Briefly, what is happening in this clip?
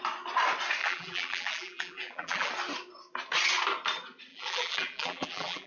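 A plate scraping and knocking across a tiled floor as a pug puppy chases and shoves it, in an irregular run of short scrapes and clatters with brief pauses.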